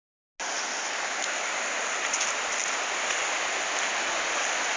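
Steady rush of running water, starting abruptly under half a second in, with faint small splashes over it.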